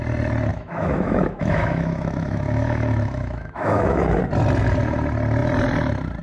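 A tiger roaring at close range, in a run of about five roars with short breaks between them. The loudest comes about three and a half seconds in.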